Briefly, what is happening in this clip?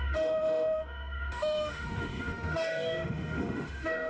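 Diesel locomotive air horns sounding a run of short chord toots, one after another, some with the low rumble of the locomotive's engine underneath.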